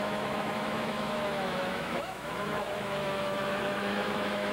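Engines of several demolition derby cars running and revving at once, their pitches drifting slightly as the cars manoeuvre and ram each other.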